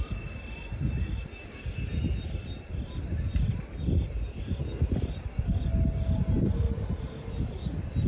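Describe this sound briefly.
A steady, high-pitched chorus of insects trilling without pause.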